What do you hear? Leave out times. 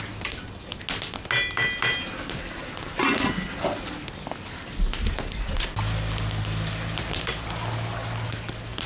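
Open wood fire crackling under a large metal cooking pot while rice is stirred into the stock, the metal spoon clinking and scraping against the pot.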